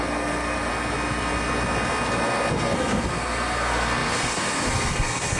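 Refrigeration condensing unit running: a steady low compressor hum under an even rush of air and machine noise. The deepest part of the hum drops away about four seconds in.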